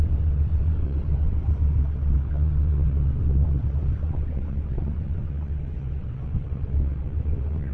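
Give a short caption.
Gozo Channel Line car ferry's engines giving a steady low droning hum, heard from the deck over a constant rush of noise.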